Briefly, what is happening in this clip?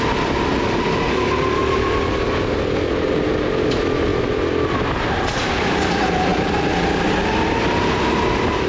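Onboard sound of a racing go-kart's motor driven flat out, its pitch rising and falling with the throttle.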